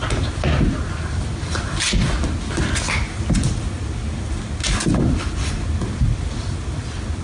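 An American Eskimo puppy and a Finnish Spitz play-fighting on a hard floor: scattered scuffles and soft thumps of paws and bodies, about half a dozen short sounds with the loudest a little past one and a half seconds in.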